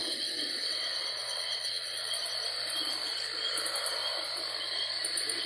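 Insects chirping in a steady, pulsing chorus, with bursts of a higher, faster trill about one and a half seconds in and again near the end.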